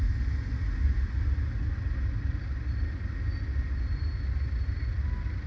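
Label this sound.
car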